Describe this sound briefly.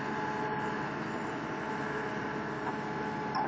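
A 27 hp mini crawler loader running steadily as its backhoe attachment digs, with a steady whine over the engine drone and four short sharp knocks.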